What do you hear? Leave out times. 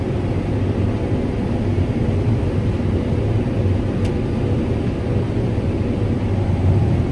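Combine harvester running steadily while harvesting corn, heard from inside the cab: a constant engine and machine hum with a low drone.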